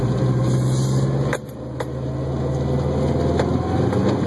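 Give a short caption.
2012 Subaru WRX's turbocharged flat-four engine running at low revs, heard from inside the cabin while driving on snow.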